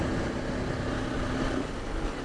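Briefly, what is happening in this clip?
Motorcycle ride at speed: heavy wind rush over the microphone with the Honda CBR250R's engine drone underneath.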